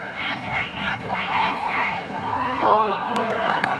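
Several high-pitched voices shouting and calling out over one another, the yelling of players and spectators during a game, with one louder shout about three seconds in.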